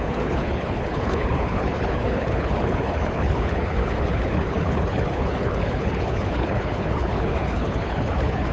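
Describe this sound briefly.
Model railroad coal train of hopper cars rolling past close by: a steady rolling rush of wheels on track.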